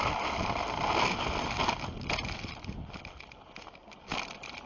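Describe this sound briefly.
Dog sled runners hissing and scraping over packed snow as the sled glides along.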